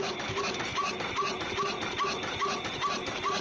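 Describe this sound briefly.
Old 22 HP Ruston & Hornsby single-cylinder diesel engine running steadily under load while driving a flour mill by belt.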